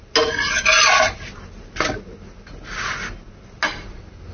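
Metal spatula scraping under a khubz flatbread on a griddle (tawa) to flip it: a loud scrape lasting under a second, then two shorter scrapes and one sharp tap of metal on the pan near the end.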